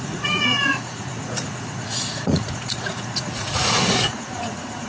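A cat meows once, a short high call, about half a second in. A sharp knock near the middle is the loudest sound, followed a little later by half a second of crackling noise.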